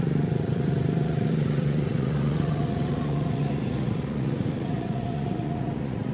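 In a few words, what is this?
level crossing alarm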